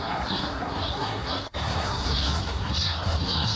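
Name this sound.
outdoor ambience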